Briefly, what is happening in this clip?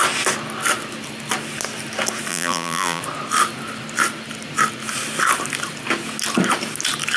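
Crackers spread with cream cheese being bitten and chewed.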